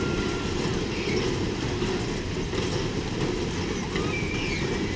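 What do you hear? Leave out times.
Tilt-A-Whirl running: a steady, loud rolling rumble of its platforms and spinning cars going round the undulating track, with faint voices and short shouts over it.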